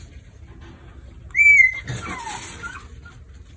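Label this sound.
puppy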